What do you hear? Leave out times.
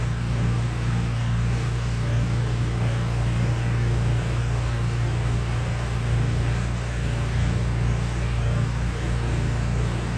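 Steady city street noise: a constant low mechanical hum under an even hiss.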